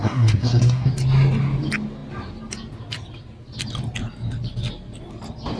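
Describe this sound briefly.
Close-up wet chewing and lip smacks of someone eating snow peas and chicken with rice by hand, with many short sharp clicks throughout.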